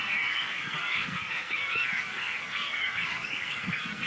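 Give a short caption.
A large flock of geese honking, many calls overlapping in one continuous chorus.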